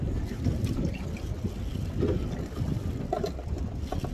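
Wind buffeting the microphone over water lapping against a small boat's hull on a choppy sea, with a few faint clicks.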